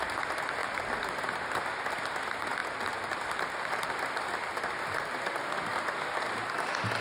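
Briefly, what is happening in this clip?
Concert audience applauding.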